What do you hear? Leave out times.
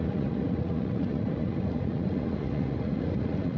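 Boeing 737-400 cabin noise during the landing approach: the steady drone of its CFM56-3 turbofan engines and the airflow past the fuselage. It is a loud, even hum with a faint steady whine held in it.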